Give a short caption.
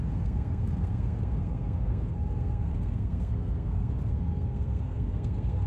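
Cabin sound of an Airbus A319 landing: steady jet-engine hum and airflow rumble with two faint steady engine tones.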